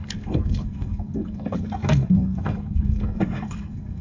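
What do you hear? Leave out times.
A small fishing boat's motor humming steadily.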